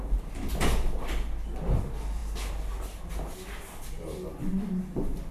Court-St.-Étienne, Belgique - Filmmaking
Film production, in an old school transformed in a police station. The film is called "La Forêt" and it's a 6 times 52 mn (Nexus Production). The recording contains timeouts, and three shootings (3:12 mn, 10:49 mn, 14:37). It's a dumb sequence when a murderer is waiting to be interrogated. Thanks to the prod welcoming me on the filmmaking.